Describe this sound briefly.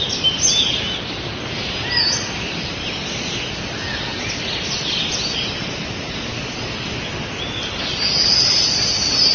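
Birds chirping and singing in short high phrases, with louder clusters of chirps now and then, over a steady even hiss.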